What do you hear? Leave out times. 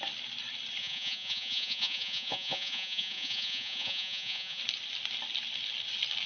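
Chopped garlic, cumin seeds and black peppercorns sizzling in a little oil in a pan, stirred with a wooden spatula that scrapes and taps the pan now and then.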